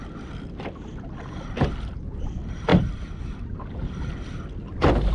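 Choppy sea waves slapping against the hull of a fishing kayak: five sharp slaps over a steady low rush of wind and water, the loudest a little past the middle and near the end.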